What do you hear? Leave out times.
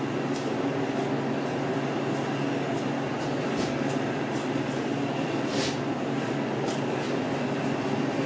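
Steady hum of a walk-in meat cooler's refrigeration unit.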